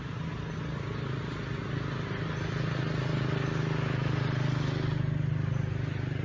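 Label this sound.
vehicle engine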